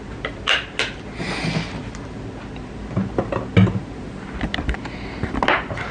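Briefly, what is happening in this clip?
Small perfume spray bottle being handled: clicks and knocks of the cap and bottle.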